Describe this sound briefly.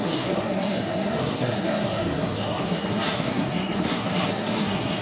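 CNC fiber laser cutting machine cutting sheet steel.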